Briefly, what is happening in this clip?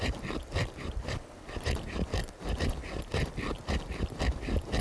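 The sharpened 90-degree spine of a Battle Horse Knives Fieldcrafter bushcraft knife scraping along a stick in quick repeated strokes, rasping off bark and fine wood shavings.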